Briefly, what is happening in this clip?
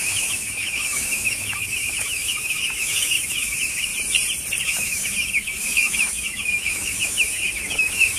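A large flock of eight-day-old broiler chicks peeping steadily, a dense mass of overlapping high chirps.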